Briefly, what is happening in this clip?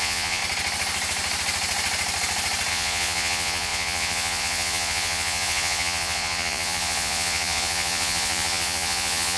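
Large band sawmill running steadily, its wide blade cutting a rain tree log into slabs, with a constant low machine hum under the sawing. One sharp knock late on.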